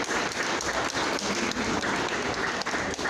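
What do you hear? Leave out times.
Audience applauding: dense, steady clapping, with a few voices under it.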